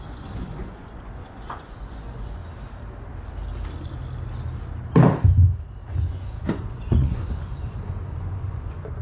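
Several sudden thuds and knocks over a low steady rumble, the loudest a close pair a little past halfway, then two sharper knocks a second or two later.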